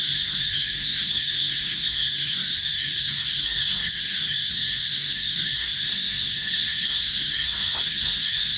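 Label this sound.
insects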